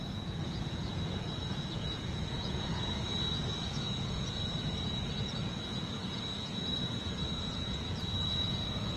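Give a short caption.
Kawasaki T-4 jet trainer's twin turbofan engines running at taxi power: a steady high-pitched whine over a low rumble.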